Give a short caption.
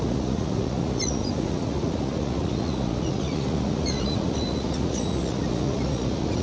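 Gulls calling again and again with short, high cries.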